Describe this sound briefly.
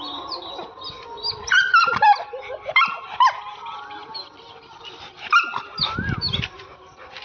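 A dog and a young monkey play-fighting, with high-pitched whines and short yelping squeals.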